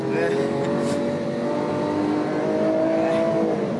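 Lamborghini engine heard from inside the cabin under hard acceleration, its note climbing steadily through the gear and then dropping sharply near the end.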